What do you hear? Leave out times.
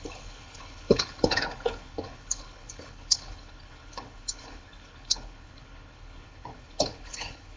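Ground meat and diced tomatoes sizzling in a wok: a faint steady hiss with irregular pops and spits.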